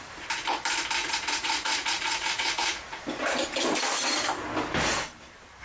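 Metal cutlery and kitchen utensils clinking and rattling as a kitchen drawer is rummaged through, a quick run of many clinks, followed by a single louder knock about four and a half seconds in.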